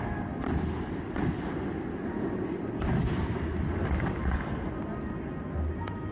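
Aerial fireworks shells bursting overhead: a string of about five sharp bangs, irregularly spaced, over a steady background rumble.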